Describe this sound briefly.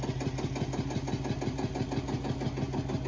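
Vintage tractor engine running with a rapid, even beat.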